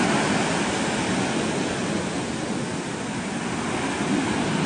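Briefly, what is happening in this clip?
Ocean surf breaking on a sandy beach.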